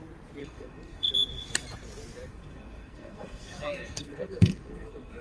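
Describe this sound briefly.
A football being kicked and passed on an artificial pitch: a handful of sharp, separate thuds of boot on ball.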